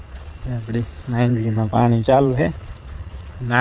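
Crickets chirping, short high chirps repeating about every half second, under a man's voice talking.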